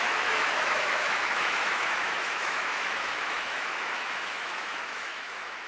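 Audience applauding steadily, then dying away over the last few seconds.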